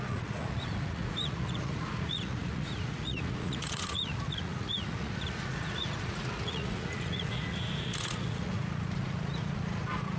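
A small bird giving short, high chirps, repeated about one to two times a second, over a steady low rumble, with two sharp clicks about four and eight seconds in.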